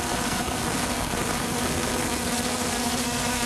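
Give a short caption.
DJI Phantom 2 quadcopter's electric motors and propellers whining steadily in flight.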